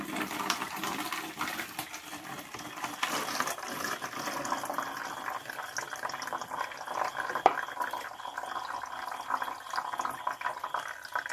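Thick fermented fruit juice poured from a plastic tub through a mesh net into a plastic bucket, splashing and trickling continuously as it is strained off the fruit pulp. A single sharp knock comes about 7.5 seconds in.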